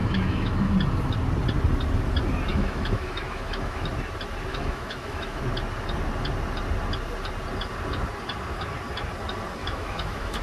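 Turn-signal flasher clicking steadily, about two to three clicks a second, over the low drone of a Peterbilt semi truck's engine and road noise inside the cab.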